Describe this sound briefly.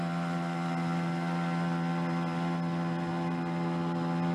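Small boat motor running at a steady speed and even pitch, with a haze of water and wind noise over it.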